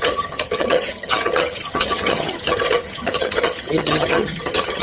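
Cast-iron hand pump (poso) being worked by hand, its handle and linkage clanking and rattling with each stroke. It brings up barely any water: sand has silted up the bottom of the well.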